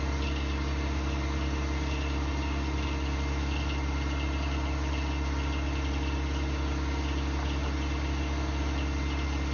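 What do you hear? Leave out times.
Steady, loud drone of a diamond drill rig's engine running, unchanging throughout, with a few faint knocks of rock core being handled.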